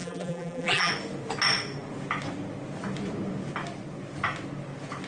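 Metal weights inside a backpack worn during push-ups clinking with the movement. Two sharp clinks come about half a second in, the second the loudest, then fainter knocks every second or so, over a steady low hum.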